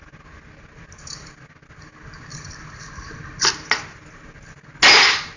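Large kitchen knife chopping a cooked Cornish game hen on a plastic cutting board: sharp knocks of the blade hitting the board, two close together, then the loudest and longest chop about five seconds in, and one more just before the end.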